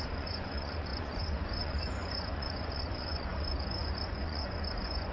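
Insects chirping steadily, a high, evenly repeating pulse several times a second, over a low steady rumble.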